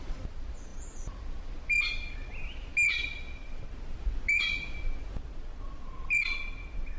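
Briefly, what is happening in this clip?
A blue magpie calling.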